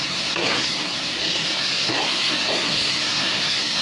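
Thick spice paste with salted fish sizzling in a stone-coated wok as a metal spoon stirs it, with a few scrapes of the spoon against the pan.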